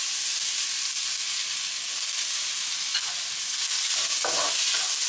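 Chopped red onion and garlic sizzling in hot olive oil in a wok, stirred with a wooden spatula. The sizzle grows louder about three and a half seconds in.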